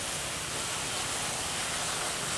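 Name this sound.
ambient noise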